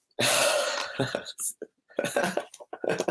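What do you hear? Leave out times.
Comic books in plastic sleeves rustling, crinkling and knocking as they are shuffled by hand, in irregular bursts, with a man's short breathy laughs.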